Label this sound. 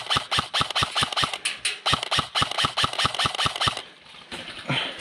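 airsoft gun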